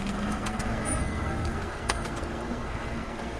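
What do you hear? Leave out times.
Wire-mesh ramen noodle strainers being lifted from boiling water and shaken to drain, with a few sharp metal knocks, over a steady low rumble.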